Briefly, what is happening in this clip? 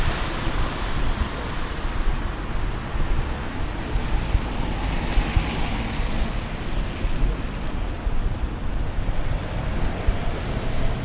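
Street traffic on wet roads.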